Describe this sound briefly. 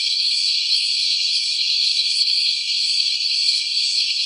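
Steady, high-pitched insect chorus with fine rapid pulsing and nothing low underneath, unchanging throughout.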